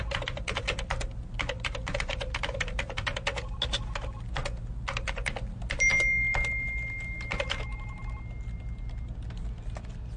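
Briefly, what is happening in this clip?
Typing on a MacBook laptop keyboard.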